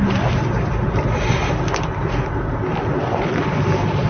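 Steady cabin noise inside a moving 2022 Mitsubishi Pajero Sport Dakar: a low hum from its diesel engine mixed with road noise.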